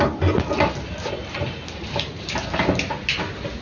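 Latches on a steel electrical panel cover being turned open with a key, giving a series of small clicks and knocks, then a single sharp clank near the end as the cover is worked loose.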